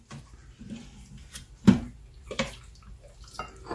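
Plastic ladle scooping thick chili in a stainless steel pressure-cooker pot: a handful of short knocks and scrapes against the metal, the sharpest about two seconds in, with wet slopping of the stew.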